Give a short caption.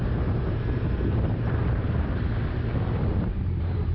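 Can-Am side-by-side UTV engine running hard at speed, with heavy wind noise on the microphone.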